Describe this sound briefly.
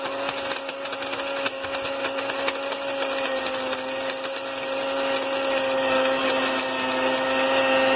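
Small personal blender motor running steadily, grinding salad croutons into breadcrumbs.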